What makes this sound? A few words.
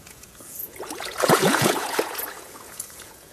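water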